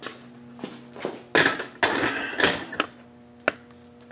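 Handling noise as the camera is picked up and moved: a few knocks and taps, with two longer rustling scrapes about one and a half and two seconds in, over a faint steady hum.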